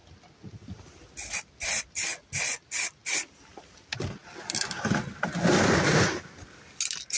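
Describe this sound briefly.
Aerosol spray-paint can sprayed in runs of short, quick puffs, five or six at a time.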